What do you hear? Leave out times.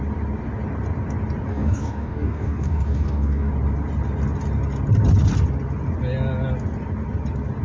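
Steady low rumble of a car's engine and tyres heard from inside the cabin while driving.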